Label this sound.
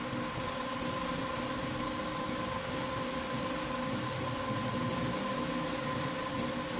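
engine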